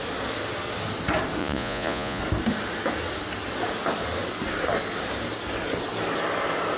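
Upright Hoover vacuum cleaner running with a steady whooshing hiss, with a string of sharp knocks and taps over it: about seven between one and a half and four and a half seconds in.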